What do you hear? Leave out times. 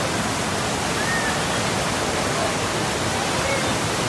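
River rapids rushing over rocks: a loud, steady whitewater rush.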